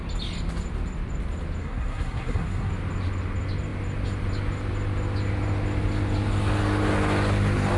鹽埕區沙地里, Kaohsiung City - At the intersection
At the intersection, Traffic Sound, Birds singing
Kaohsiung City, Taiwan, 14 May 2014